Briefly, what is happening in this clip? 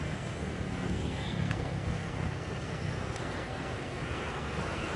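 Steady roadside traffic noise: a low, continuous rumble of passing vehicles beside a busy city street.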